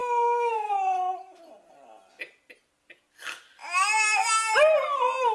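A husky howling and "talking" in long, drawn-out calls that fall in pitch: one fading out about a second in, then after a short quiet gap with a few faint short sounds, another starting about three and a half seconds in, rising briefly and then falling.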